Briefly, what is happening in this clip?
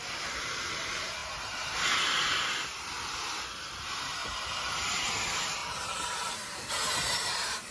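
BR Standard Class 5 steam locomotive 73156 hissing steam steadily.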